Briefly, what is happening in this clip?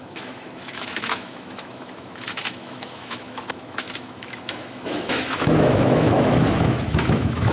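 A stainless-steel food-grinding drum in a kimchi factory.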